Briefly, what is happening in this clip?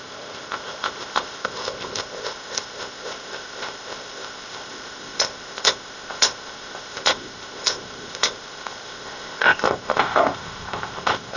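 Mini lathe's speed-control knob clicking as it is turned.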